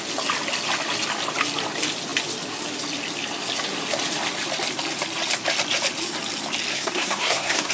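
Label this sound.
water tap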